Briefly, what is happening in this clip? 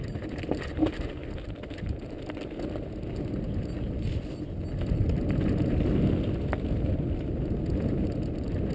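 Mountain bike rolling fast down a loose gravel trail: the tyres rumble and crunch over stones and the bike rattles, heard muffled. A few sharp knocks from bumps.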